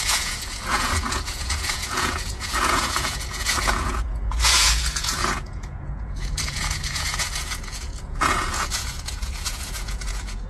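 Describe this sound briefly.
Gravelly potting mix and small pebbles being scooped and poured by hand into a small ceramic pot.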